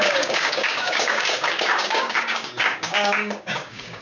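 A small audience laughing and clapping, the applause thinning out and fading away toward the end.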